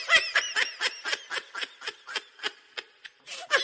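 Laughter in quick, repeated bursts, about four a second at first and slowing, with a louder burst near the end.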